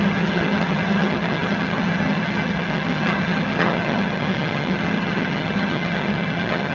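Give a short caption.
Freight train of railway tank wagons rolling past: continuous rolling noise over a steady hum, with occasional clicks of wheels over rail joints.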